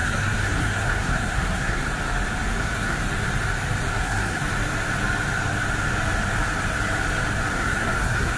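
Steady, loud running noise of a pumped-storage hydroelectric turbine-generator unit in its machine hall: a constant low hum with a steady higher whine on top, unchanging throughout.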